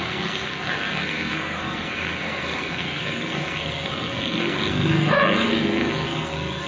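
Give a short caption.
Electric pet hair clippers running steadily while shaving a puppy's coat.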